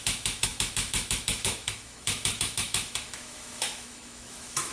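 Potato masher pounding boiled potatoes in a plastic bowl: a quick run of knocks, about six a second, a short pause, a second run, then a few single knocks near the end.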